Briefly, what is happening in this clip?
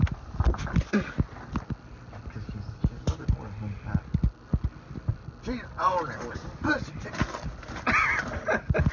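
Scattered clicks and knocks of hand work under a truck.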